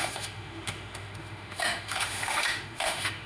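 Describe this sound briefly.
A spoon scraping thick ground urad dal batter out of a mixer-grinder jar, with several sharp clicks of the spoon knocking against the jar's rim.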